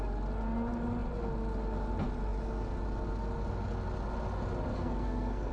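Skid-steer loader's engine running steadily, heard from inside the cab, with a strong low rumble.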